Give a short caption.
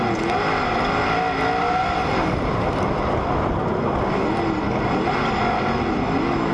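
Sprint car engine heard on board at racing speed on a dirt oval, its revs rising and falling in a repeating pattern as the car goes through the turns and down the straights.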